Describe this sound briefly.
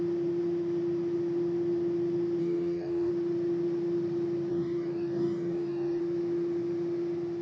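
Ducane gas furnace running with its burners lit: a steady mechanical hum with one strong, constant tone.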